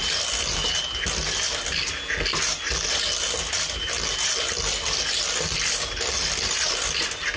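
Electric hand mixer running, its twin beaters whipping mashed potatoes in a pot, with a high steady motor whine that fades about two seconds in.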